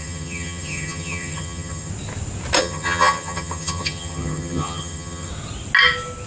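A few scattered metallic clinks of a screwdriver and loose parts against the steel front wheel hub during teardown, the loudest about six seconds in with a brief ring.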